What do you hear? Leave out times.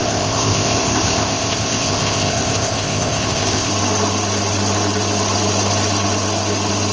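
A few light metal clicks as a hex key sets an insert boring bar in a boring head.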